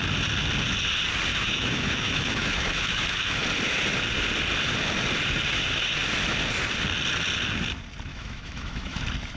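Freefall wind rushing hard over a skydiver's camera microphone, loud and steady, dropping abruptly about seven and a half seconds in as the parachute deploys. After that a quieter rustle with a few soft clicks as the canopy opens overhead.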